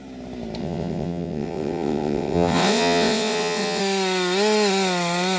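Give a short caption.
Husqvarna 560XP two-stroke chainsaw running a ripping chain.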